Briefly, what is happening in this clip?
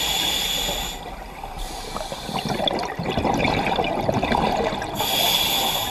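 Scuba diver breathing through a regulator underwater.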